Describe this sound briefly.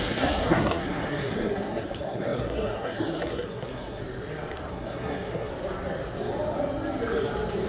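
Indistinct voices of people talking in the background of a large indoor space, none of it clear enough to make out, with faint scattered knocks and steps.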